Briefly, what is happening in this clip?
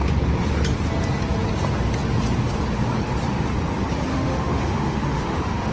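City street traffic noise.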